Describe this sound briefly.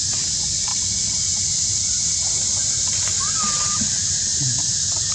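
Outdoor ambience: a steady high-pitched hiss over a low rumble, with two faint clicks and a few short, faint chirps.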